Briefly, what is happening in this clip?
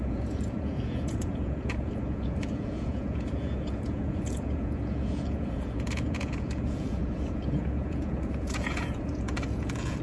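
Steady low rumble inside a car's cabin from the idling engine, with a few faint clicks and rustles over it.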